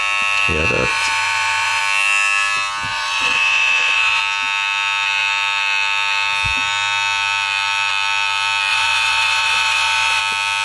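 Kemei KM-1931 cordless T-blade hair trimmer switched on and running, a steady high-pitched electric buzz that dips briefly about three seconds in.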